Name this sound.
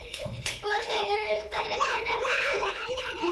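clapping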